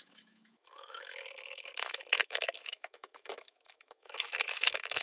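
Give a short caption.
White vinegar poured from a thin plastic bottle into a steel motorcycle fuel tank's filler. A pouring sound rises in pitch as the liquid flows.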